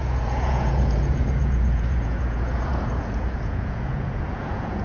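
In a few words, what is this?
traffic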